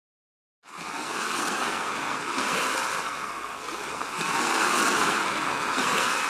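An even rushing noise, like surf or running water, that starts after about a second and a half of silence and swells and ebbs twice, part of the end-card soundtrack.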